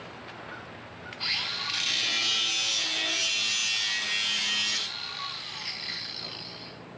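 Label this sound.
angle grinder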